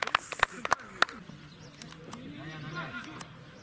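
Quick, irregular hand claps from a few people, dying away about a second in. Faint men's voices calling across the pitch follow.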